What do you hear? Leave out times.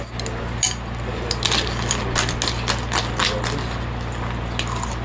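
Spoon clinking and scraping in a glass bowl of cereal and milk, with crunching as the cereal is eaten.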